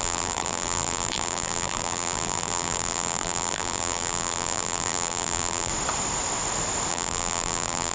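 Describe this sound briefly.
Steady high-pitched chorus of insects. Over it come a few faint clicks from small engine parts being handled.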